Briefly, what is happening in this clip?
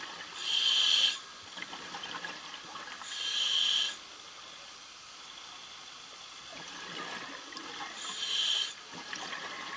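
A diver breathing underwater.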